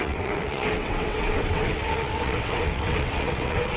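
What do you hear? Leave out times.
Mountain bike coasting fast downhill on asphalt: rumbling tyre noise and wind on the camera microphone, with a faint steady whine that slowly drifts in pitch.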